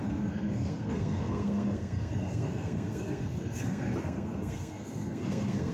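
Freight train's intermodal container cars rolling past close by: a steady, loud rumble of steel wheels on the rails.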